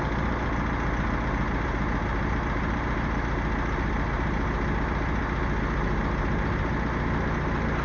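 BMW E46's 2.0-litre 204D4 four-cylinder turbodiesel idling steadily, evenly and without change in speed; the engine is in good running order.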